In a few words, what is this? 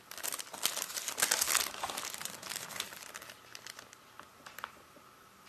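plastic bag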